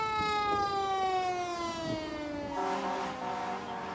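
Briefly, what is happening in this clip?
Fire engine siren winding up quickly.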